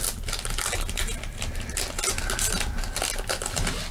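Foil wrapper of a Topps Chrome card pack crinkling faintly in gloved hands as it is torn open, a run of quick small crackles.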